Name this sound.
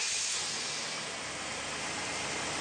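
truck engine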